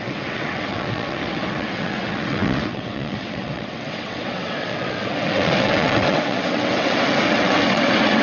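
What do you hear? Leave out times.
Gleaner S77 combines' diesel engines running as the machines drive past.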